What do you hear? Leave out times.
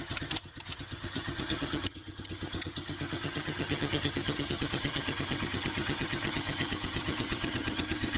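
Kawasaki 250TR single-cylinder four-stroke engine, fitted with a vintage Bison-style muffler, running on the stand.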